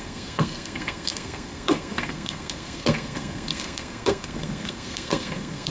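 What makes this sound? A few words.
brayer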